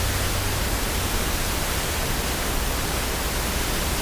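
Steady hiss of recording noise with a low hum beneath it, and nothing else sounding: the microphone's background noise.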